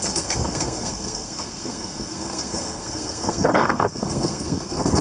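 Gelmerbahn funicular car rattling and creaking on its steep track as it descends, with a steady running noise and louder clattering about three and a half seconds in and again near the end.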